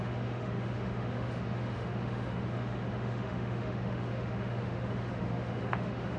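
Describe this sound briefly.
Steady low hum of a rolled-ice-cream machine's cold-plate refrigeration compressor.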